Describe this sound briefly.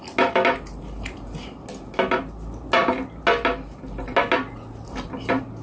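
A fork clinking and scraping against a plate as rice, vegetables and sauce are stirred together, in short irregular clinks, sometimes two or three close together.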